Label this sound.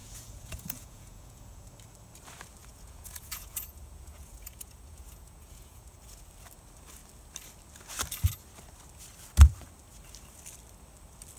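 hand saw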